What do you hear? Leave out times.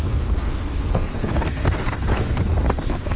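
Storm-force wind buffeting the microphone: a loud, steady low rumble under a rushing hiss, with rapid crackling flutters as gusts hit.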